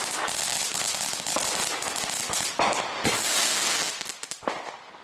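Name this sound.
firework fountain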